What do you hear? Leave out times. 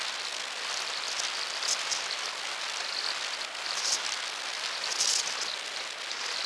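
Steady rushing hiss of wind and rolling noise on a camera carried along a path, with several short, louder crackles and knocks scattered through it.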